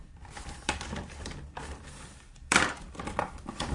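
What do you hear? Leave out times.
Plastic packaging crinkling and rustling as it is cut with scissors and pulled open, with several sharp crackles.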